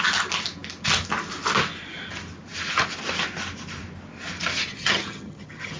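Rustles and light taps of cardboard packaging being handled: a cardboard mailer picked up and its flap pulled open, in a string of short, separate handling noises.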